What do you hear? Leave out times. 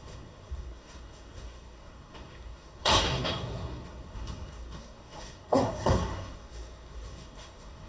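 Kitchen clatter: five sharp knocks as things are handled and set down on the counter, each with a short ringing tail.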